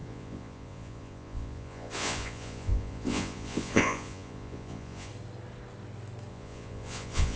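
Plastic bag and tinsel rustling and crinkling in several short bursts as tinsel is stuffed into the bag. There is a brief high squeak a little after three and a half seconds in.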